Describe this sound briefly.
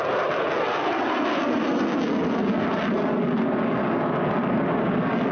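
Loud, continuous roar of an F-16 fighter jet's engine.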